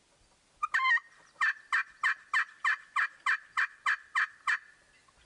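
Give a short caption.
Hand-held turkey call worked by a hunter, imitating a hen: a short note.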